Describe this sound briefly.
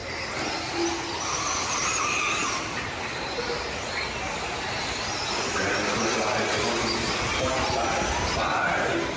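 Several 1/8-scale electric RC truggies racing, their motors whining and rising and falling in pitch as they speed up and slow down.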